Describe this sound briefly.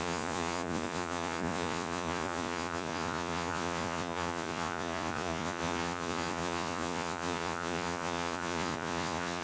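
Bobst Ambition folder-gluer running: a steady mechanical clatter of its belts and rollers, with fine repeated ticks over a constant hiss.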